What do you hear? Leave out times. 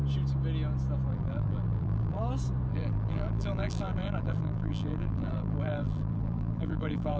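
A car engine droning at a steady cruise, holding one low pitch.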